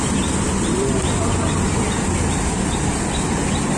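Steady outdoor background noise, heaviest in the low rumble, with faint small bird chirps repeating every half second or so.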